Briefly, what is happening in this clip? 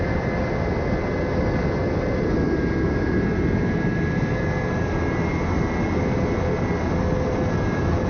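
Kawasaki X2 jet ski's two-stroke twin engine running under way at speed, with water rushing past the hull. The engine note holds steady, its pitch shifting slightly as the throttle moves.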